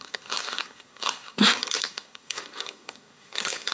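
Foil bag of Japanese fish-shaped gummy candies crinkling in short bursts as it is handled and shaken.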